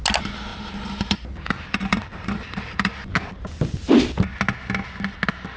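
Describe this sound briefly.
Scattered clicks and knocks of metal as the heat exchanger housing from a Yanmar 4JH3E marine diesel is handled and turned to work its stuck tube stack out.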